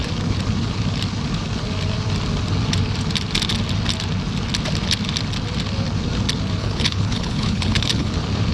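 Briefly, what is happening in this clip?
Wind buffeting the microphone of a camera on a moving bicycle: a steady low rumble.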